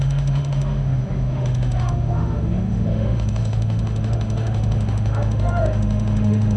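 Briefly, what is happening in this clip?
Lamborghini supercar engine running at low revs, a deep steady note that grows louder as the car comes close.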